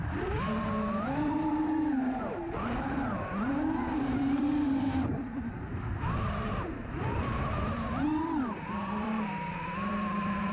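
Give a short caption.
iFlight Nazgul5 V2 five-inch FPV quadcopter's motors and propellers whining, the pitch rising and falling as the throttle changes.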